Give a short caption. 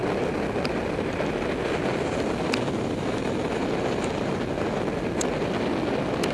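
Steady wind rushing over the microphone of a road bike's handlebar camera at about 35 km/h on a wet road, with scattered small ticks.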